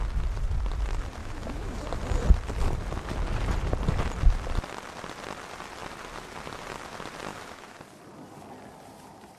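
Rain pattering on a tent's fabric: a dense hiss of drops over a deep rumble, with two sharp thumps in the first half. The rumble drops away about five seconds in, and the rain grows quieter near the end.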